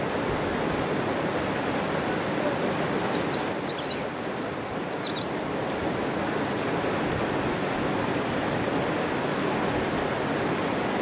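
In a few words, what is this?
songbird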